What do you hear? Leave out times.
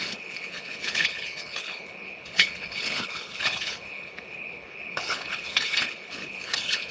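Irregular crackles, knocks and clinks of wood being added to and stirred in a campfire, over a steady high chirping of night insects.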